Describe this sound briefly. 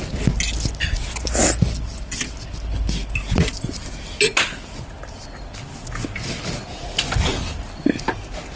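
Irregular clicks, light knocks and clinks.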